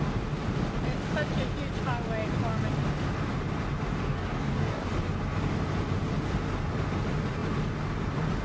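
Steady road and engine noise of a car at highway speed, heard from inside the cabin: a low hum under an even rush of tyre and wind noise.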